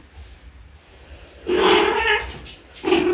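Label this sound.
cat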